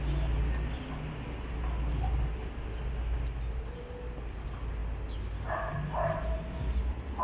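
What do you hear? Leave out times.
City street ambience: a steady low rumble with faint background noise.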